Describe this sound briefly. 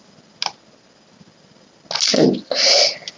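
Computer mouse clicks as an online chess move is played.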